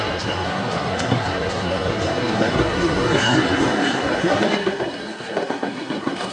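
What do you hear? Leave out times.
Freight train running past close by: a loud, steady rumble of diesel locomotives and rolling wheels.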